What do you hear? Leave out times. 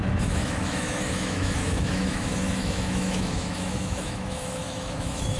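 Aerosol can of cooking spray hissing in long bursts as it coats a foam pool-coping form with release oil.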